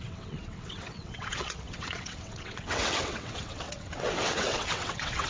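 Hands and bare feet squelching and sloshing in shallow muddy water, with small clicks of sticks and debris and two louder swishy splashes a little past the middle.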